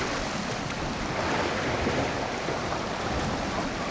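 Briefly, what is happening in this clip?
Sea washing against a rocky shore, with wind on the microphone; the noise stays steady, with a few surges.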